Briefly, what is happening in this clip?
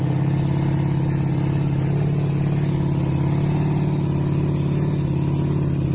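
Monster truck ride truck's engine running, heard from the open passenger cage.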